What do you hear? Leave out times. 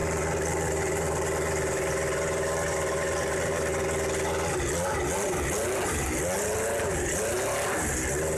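Honda V10 engine of a 2002 Jordan EJ12 Formula One car idling steadily.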